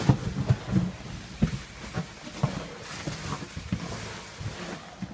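Footsteps on a wooden floor with rustling and knocking from handling a phone while walking: irregular soft thumps, the loudest right at the start, with a brief hiss of rustling about three seconds in.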